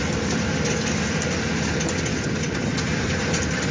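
Tractor engine running steadily while it pulls a watermelon harvesting rig, a dense low rumble with occasional light clicks over it.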